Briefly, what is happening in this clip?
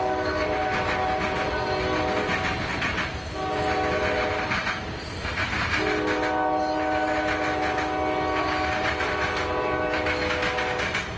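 Freight train rolling past with steady wheel-on-rail noise.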